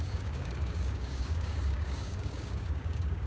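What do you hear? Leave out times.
Wind buffeting the phone's microphone with an uneven low rumble, over the hiss of sea water churning alongside a boat.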